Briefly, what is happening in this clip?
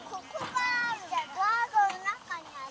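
Young children's high-pitched voices chattering and calling out over one another.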